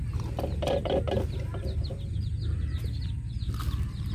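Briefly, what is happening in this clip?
Chickens clucking.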